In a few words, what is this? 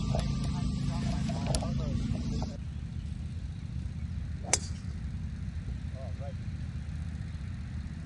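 golf club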